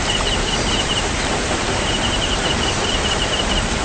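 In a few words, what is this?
outdoor ambience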